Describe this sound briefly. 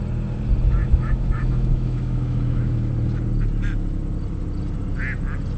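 Ducks quacking in short runs of three or four quacks, several times.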